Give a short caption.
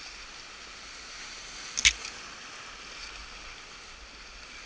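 River water rushing past a canoe running riffles and small rapids.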